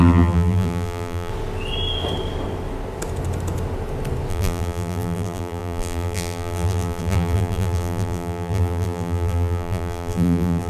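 Laptop keyboard typing: a run of quick key clicks from about two and a half seconds in until near the end, over a steady low room hum. A thump just after the start is the loudest sound.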